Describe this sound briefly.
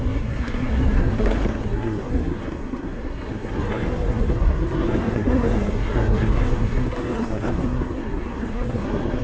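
Mountain bike descending a downhill trail: steady rush of wind on the microphone, with tyres on dirt and the chatter and rattle of the bike over rough ground.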